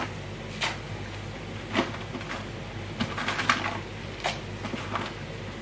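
Dried red chillies being dropped by hand into a stainless steel pot of simmering water: scattered light ticks and taps at irregular times, over a steady low hum.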